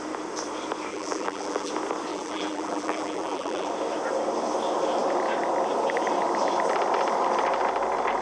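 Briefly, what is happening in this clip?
Falcon 9 first stage's nine Merlin 1D engines heard from miles away: a rumbling roar that grows steadily louder as the sound reaches the camera.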